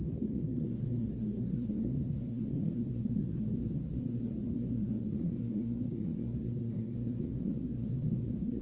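Steady low rumble with a constant low hum, unchanging throughout and without any distinct knocks or calls.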